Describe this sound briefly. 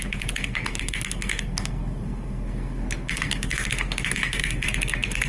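Continuous fast typing on a TKD Cycle 8 TKL mechanical keyboard, keys clacking densely.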